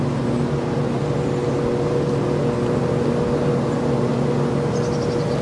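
A motor's steady, even drone throughout, with a few faint high ticks about four and a half seconds in and a brief knock or rustle at the very end.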